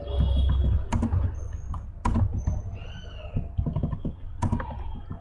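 Computer keyboard typing: irregular key clicks, with a few sharper, louder strikes, over a low steady hum.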